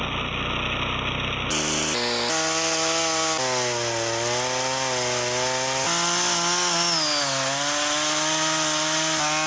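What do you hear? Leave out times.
Small Stihl chainsaw cutting into a large log, its engine speed rising and falling with the load.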